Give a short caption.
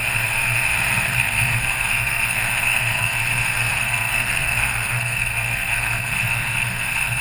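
Car cruising at an even speed: a steady engine hum with tyre and wind noise, with no revving or gear changes.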